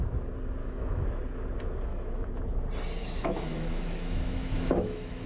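Truck diesel engine running to drive a truck-mounted loader crane's hydraulics as the crane is started by remote. About three seconds in, a loud hiss and a steady hum set in as the hydraulic system comes on, with a couple of clunks.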